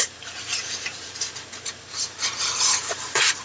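Cardstock being pushed in along its creases and collapsed by hand: faint rustling and rubbing of paper, with a short tap just after the start and a sharper crackle of the card near the end.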